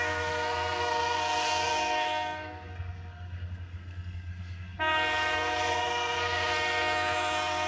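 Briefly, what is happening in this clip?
Union Pacific diesel locomotive's multi-chime air horn sounding four long blasts as the train approaches.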